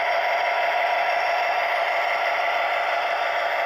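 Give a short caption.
Bachmann HO-scale SD70ACe's Sound Value decoder playing diesel engine sound through the model's small onboard speaker, running at a steady pitch as the locomotive rolls along the track.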